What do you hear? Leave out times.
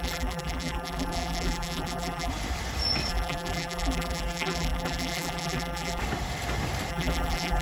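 LMS Black 5 steam locomotive No. 45305 approaching along the line, its exhaust and running noise a steady rumble that grows slowly louder as it nears.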